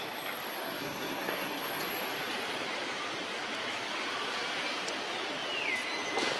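Steady rushing outdoor background noise, with a few faint high chirps near the start and one thin high call that falls in pitch about five and a half seconds in.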